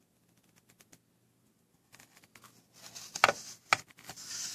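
Handling noise from a gloved hand on a coin set's holder and wooden presentation box: faint ticks, then rubbing with two sharp clicks about three and a half and four seconds in, and a scratchy rub near the end.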